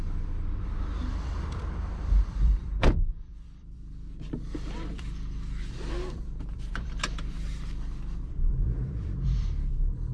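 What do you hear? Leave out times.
Mercedes GLC 220d's four-cylinder diesel engine running, heard from inside the cabin as a steady low rumble.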